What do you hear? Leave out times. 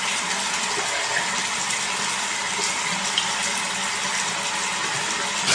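Water running in a bathroom tub/shower.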